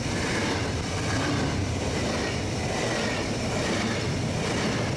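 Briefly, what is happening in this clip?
SBB electric passenger train running fast past the platform, a loud steady rush of wheels on the rails and air along the cars.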